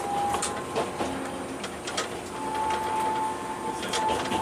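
Tokyu Setagaya Line tram under way. A whine from its motors rises slightly in pitch, breaks off about a second in, and comes back as a steady tone about halfway through. Wheels click and knock over the rails throughout.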